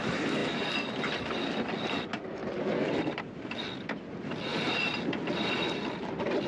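Sailboat sheet winch ratcheting in several bursts of about a second each, with a few sharp clicks between, as a sheet is hauled in during a tack.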